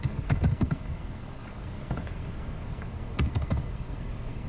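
Keystrokes on a computer keyboard, typed in short bursts of clicks with pauses between, and one sharper click near the end.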